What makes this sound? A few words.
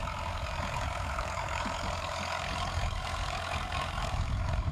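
tractor engine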